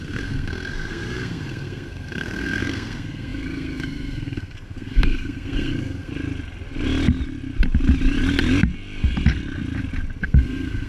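Dirt bike engine running at low speed, ridden on a punctured rear tyre, with sharp knocks and clattering from about five seconds in as the bike bumps and scrapes over the rough ground and brush.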